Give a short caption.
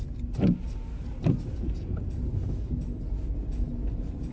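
Inside a car cabin: low engine and tyre rumble on a snow-covered road, growing louder as the car gets under way.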